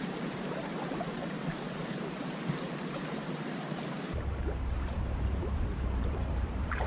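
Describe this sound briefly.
River current running steadily past.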